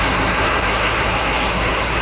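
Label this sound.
tractor engine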